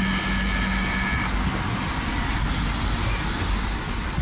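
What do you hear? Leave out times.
Red diesel multiple unit (Alstom Coradia LINT) rolling slowly past over curving track and points, its wheels rumbling steadily. Its wheel flanges squeal.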